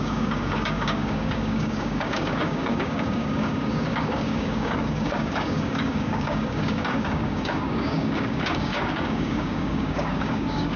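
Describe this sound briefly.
JCB 3DX backhoe loader's diesel engine running steadily under load as the backhoe digs, with frequent sharp clanks and knocks scattered through it.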